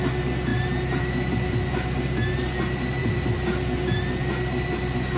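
Steady low rumble and hum of a moving vehicle, with a faint high tone sliding slowly upward every couple of seconds.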